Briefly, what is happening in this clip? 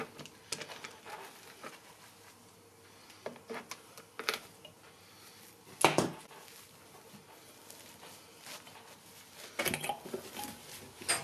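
Scattered metallic clicks and knocks of upholstery pliers working at the tacks along an old wooden chair frame as the seat is stripped.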